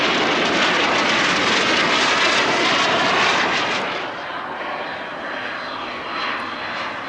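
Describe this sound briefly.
Canadair CT-114 Tutor jet of the Snowbirds flying low on landing approach with its gear down, its single turbojet giving a steady rush with a high whine.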